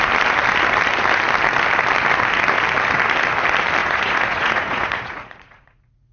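A large congregation applauding in a hall. The applause fades out about five and a half seconds in, leaving only a faint low hum.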